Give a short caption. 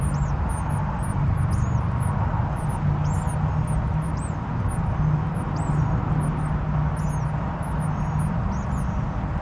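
Northern cardinals at the nest calling.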